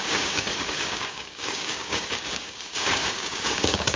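Saltine crackers tumbling and rattling inside a plastic zip-lock bag as it is shaken, the bag crinkling throughout. Near the end a louder rush as crackers spill out of the bag, which was not sealed well.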